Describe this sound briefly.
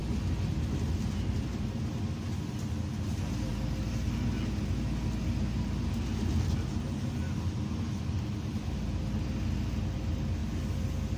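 City bus heard from inside the passenger cabin while driving: a steady engine drone and road rumble with a faint steady whine.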